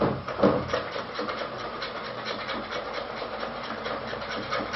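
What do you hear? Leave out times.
Cooking at a stove.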